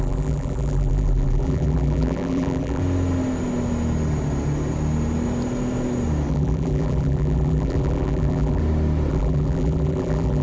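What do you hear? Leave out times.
VW 1.8T turbocharged four-cylinder running on a chassis dyno.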